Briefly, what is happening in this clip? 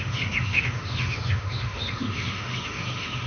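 A flock of young Vanashree chicks peeping together: many short, high chirps overlapping without a break.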